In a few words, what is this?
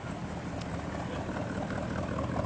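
car engine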